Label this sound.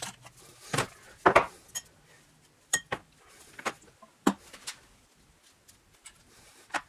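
ratchet wrench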